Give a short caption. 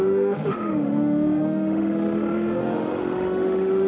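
Ford Mustang Mach 1 engine at wide-open throttle on a launch.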